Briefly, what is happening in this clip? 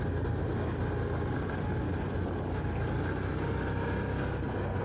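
Can-Am ATV engine running steadily while the quad is ridden across dry dirt, a constant low hum with tyre and ground noise.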